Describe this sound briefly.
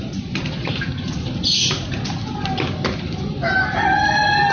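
A rooster crows in the background.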